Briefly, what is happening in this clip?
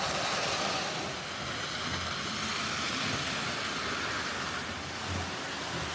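Lionel 2026 model steam locomotive and its passenger cars running around a three-rail O gauge layout: a steady rolling rumble of wheels on track and the locomotive's motor.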